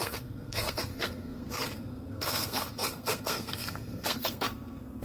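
A hand spreading roasted almonds in an aluminium foil pan: the nuts click against each other and the foil in irregular clicks, with light scraping.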